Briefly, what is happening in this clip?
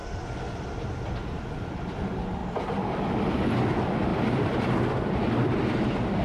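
Electric commuter train passing close by on a curve, its wheels clattering over the rail joints.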